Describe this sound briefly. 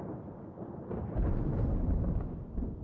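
Thunder during a thunderstorm.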